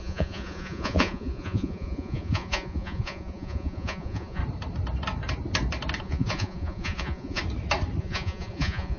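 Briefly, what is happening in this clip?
Firewood crackling in a stainless steel camping wood stove: irregular sharp pops and ticks over a steady low rumble.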